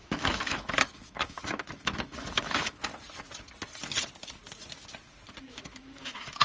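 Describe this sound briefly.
Cardboard box and paper instruction leaflet handled and unfolded.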